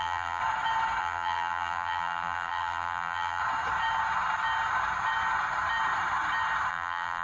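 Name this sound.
model train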